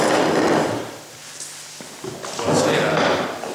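Microphone handling noise: two bursts of rubbing and knocking, about a second each, as the microphone on its table stand is gripped and moved.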